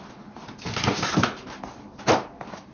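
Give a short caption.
Zip ties being cut and foam and paper packing wrap being crinkled and torn off a boxed electric bike: irregular sharp snips and clicks among rustling.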